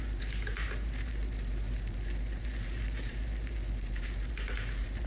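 Computer keyboard keystrokes: scattered, fairly quiet clicks, some in quick little runs, over a steady low electrical hum.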